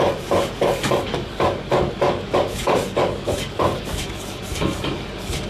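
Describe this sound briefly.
Cleaver chopping rolled flatbread into strips on a plastic cutting board.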